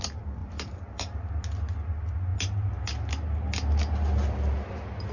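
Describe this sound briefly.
Pressure flaking the edge of a Flint Ridge flint point with a hand-held flaker.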